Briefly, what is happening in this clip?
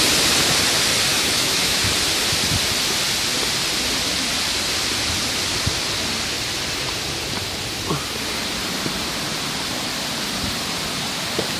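Waterfall's rushing water, a steady noise that fades slowly as the listener walks away from the falls, with a few faint clicks.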